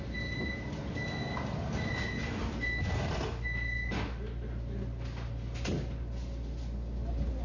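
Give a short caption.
Interior of a Vienna U-Bahn Type V metro car at a station.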